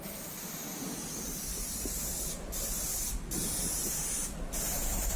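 Aerosol spray paint can hissing as paint is sprayed onto a wall, in long bursts broken by several brief pauses.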